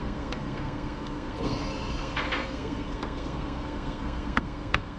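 Several light plastic clicks and a brief rubbing sound about two seconds in as a plastic trim cap is fitted back into the trunk lid's inner panel, over a steady background hum of the garage.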